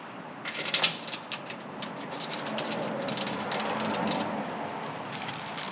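Fold-down barn door table panel being released and lowered on its hinges: a sharp click about half a second in, then a run of light clicks and knocks as it is handled, over steady background noise that swells in the middle.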